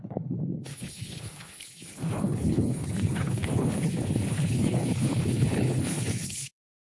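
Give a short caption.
Footsteps on snow.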